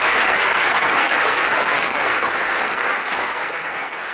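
Audience applauding steadily, slowly dying away near the end.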